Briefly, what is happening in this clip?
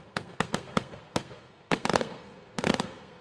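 Daytime aerial fireworks bursting overhead: a quick, irregular series of about a dozen sharp bangs, each trailing off.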